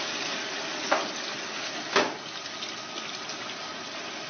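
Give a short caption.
Water running steadily from a tap.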